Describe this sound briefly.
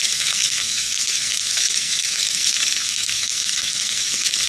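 Rain falling into a puddle: a steady, dense patter of small drop splashes with a high hiss, and now and then a louder drop standing out.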